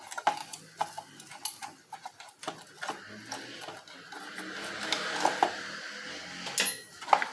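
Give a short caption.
Irregular light clicks and clinks of a soldering iron and a computer motherboard being handled on a workbench.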